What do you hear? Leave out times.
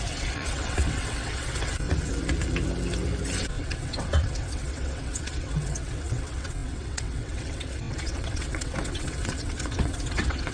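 Battered eggplant strips deep-frying in hot oil in a small pot.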